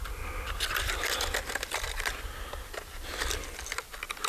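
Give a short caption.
Clear plastic fishing-lure packaging crinkling and crackling as it is handled: a scatter of small, faint crackles.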